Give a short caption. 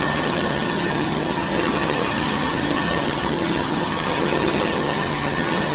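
Hoover Senior 652A dirty-fan upright vacuum cleaner running steadily on a thick rug, a constant motor hum with a high whine, picking up fluff and rice.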